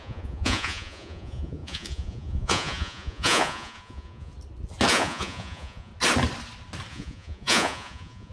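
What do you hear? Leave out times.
Ruger Mark IV Tactical .22 LR pistol firing a string of single shots.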